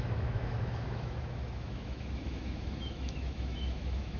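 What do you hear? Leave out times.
Outdoor ambience: a steady low rumble under a constant hiss.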